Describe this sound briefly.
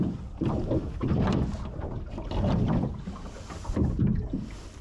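Water slapping irregularly against the hull of a small boat, with a few sharp knocks from handling the landing net and fish on the deck.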